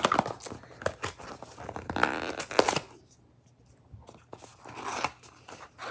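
Small cardboard gift box and its paper packaging being torn open and handled: tearing, with crinkling and rustling, broken by a short pause about three and a half seconds in.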